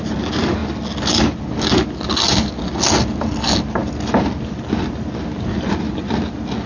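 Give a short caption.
Close-miked eating: chewing and mouth clicks.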